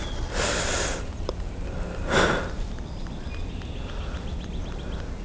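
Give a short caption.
A person breathing heavily close to the microphone.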